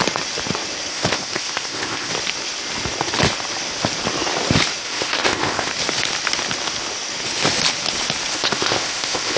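Dry grass and brush rustling and crackling as people move and work in it, dotted with many irregular sharp clicks and snaps while a moose carcass is handled and skinned.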